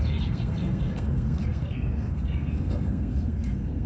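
Small birds chirping in quick, short, repeated calls over a steady low background rumble.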